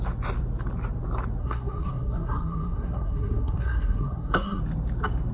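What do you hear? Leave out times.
A person chewing a mouthful of instant ramen noodles and cucumber salad.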